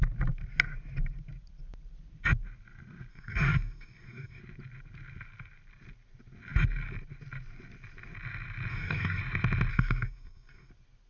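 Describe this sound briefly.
Rumble and hiss of wind buffeting a small camera microphone, swelling and easing in long gusts, with sharp knocks and scrapes of ski-touring gear.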